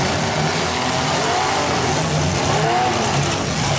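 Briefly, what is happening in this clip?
Several demolition derby compact cars' engines revving hard together over a constant loud din, their pitch repeatedly rising and falling as the cars back up and ram each other.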